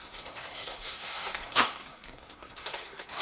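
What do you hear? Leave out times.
Kitchen handling noises at the counter.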